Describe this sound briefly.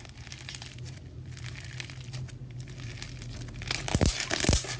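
White glue floam slime packed with white and blue foam beads, pressed and squished by hand, crackling and crunching as the beads give.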